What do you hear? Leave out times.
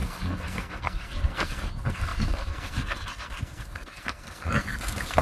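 Dogs panting as they play, with irregular scuffs and knocks.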